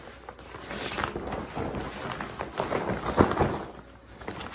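Rustling and flapping of the backpacking cot's fabric bed as it is handled and folded in half, with the loudest rustle about three and a half seconds in.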